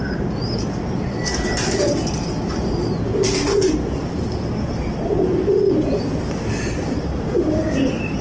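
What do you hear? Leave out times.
Domestic tippler pigeons cooing repeatedly: low, warbling coos, one after another, with short gaps between them.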